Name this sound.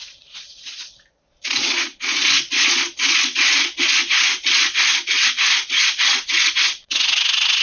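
milling machine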